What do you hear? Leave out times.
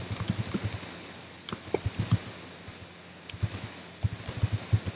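Typing on a computer keyboard.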